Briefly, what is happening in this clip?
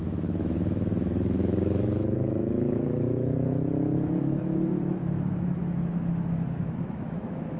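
Boeing 737-800 jet airliner's CFM56-7B turbofans rumbling as it passes high overhead.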